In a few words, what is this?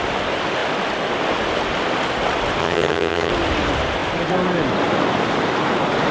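stream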